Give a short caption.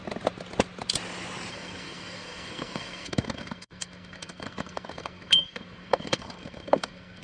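Light, irregular metallic clicks and taps as a tenor saxophone key and small repair tools are handled, over a faint steady hum.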